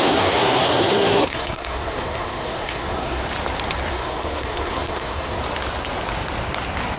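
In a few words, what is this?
footsteps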